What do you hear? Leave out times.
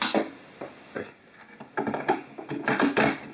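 Irregular clicks, knocks and rustles of hands handling wires, connectors and the metal housing of an opened fluorescent light fixture being converted to LED, with parts tapping on a wooden tabletop.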